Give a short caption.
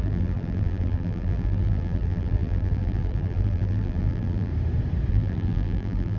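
Car cabin noise while driving: a steady low rumble of engine and road noise heard from inside the car.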